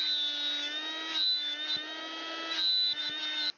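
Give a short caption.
Parkside PKA 20-Li A1 cordless air pump running in its air-pump (inflator) mode.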